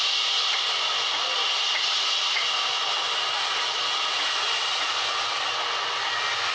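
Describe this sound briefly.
Large sawmill band saw cutting lengthwise through a thick wooden slab as it is fed along the table, giving a steady, loud, hissing noise.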